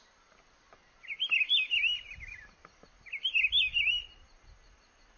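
Rufous-browed peppershrike (pitiguari) singing: two loud phrases of quick, rising-and-falling whistled notes, the first about a second and a half long, the second about a second long after a short pause.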